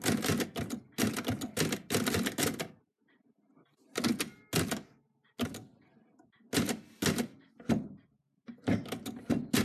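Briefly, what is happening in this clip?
Manual typewriter typing in quick bursts of key strikes, the type bars clacking against the platen, with short pauses between words and runs.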